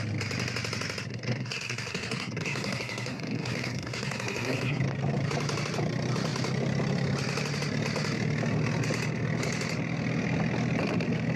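Airsoft electric rifles firing full-auto in repeated rapid-clicking bursts with short breaks, over the steady low hum of a quad's engine running.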